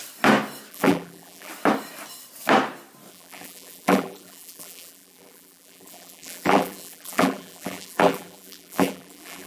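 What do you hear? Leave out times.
Glass mixing bowl knocking and clinking as shortcrust pastry dough is kneaded by hand inside it.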